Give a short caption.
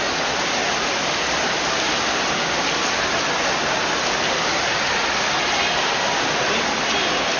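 Steady, even wash of noise in an indoor pool hall during a freestyle swimming race: swimmers splashing and spectators cheering, blended together.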